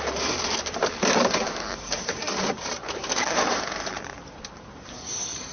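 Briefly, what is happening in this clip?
Hard plastic compartment cover being pushed, knocked and scraped against the van's doorstep tool well.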